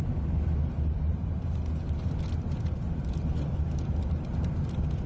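Steady low rumble of engine and road noise inside a moving truck's cabin.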